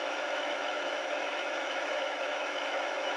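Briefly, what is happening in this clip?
Indexable end mill with APMT 1003 carbide inserts milling steel on a CNC mill, a 1 mm deep cut at 125 mm a minute.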